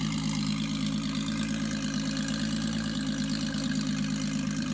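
Turbocharged 3.0-litre VR6 engine idling steadily at an even pitch.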